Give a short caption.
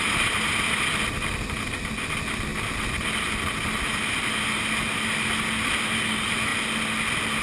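Personal watercraft running steadily across open water, heard from on board: a constant engine hum under a steady rush of water and wind.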